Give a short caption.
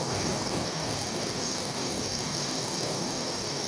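Blast furnace taphole during tapping.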